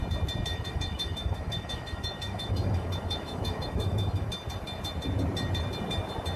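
Freight train's EMD diesel locomotives (two SD40-2s and a GP40-2) heard as a low, uneven rumble, with a faint steady high whine over it.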